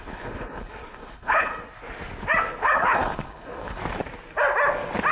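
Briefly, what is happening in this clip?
Hunting dogs barking in short runs of two or three barks, the sound of dogs baying at a boar. Snow-laden brush and the hunter's footsteps rustle and crunch between the barks.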